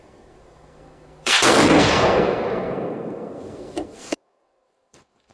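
A single rifle shot from a Winchester Model 70 chambered in .270 Winchester, fired about one and a half seconds in, with a long echoing decay. Two short clicks follow before the sound cuts off abruptly.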